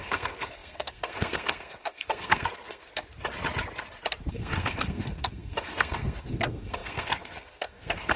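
Mercury 3.5 hp four-stroke outboard engine on choke, running roughly and unevenly with a choppy, faltering beat. It is the sign of fuel starvation, which the owner puts down to a faulty fuel tap.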